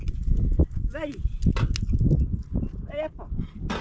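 Goats or sheep bleating a few times, each call wavering up and down, over a steady low rumble of wind on the microphone. A few sharp clicks are heard among the bleats.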